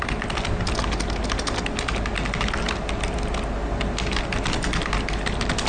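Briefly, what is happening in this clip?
Computer keyboard being typed on in irregular runs of keystrokes, over a steady low hum.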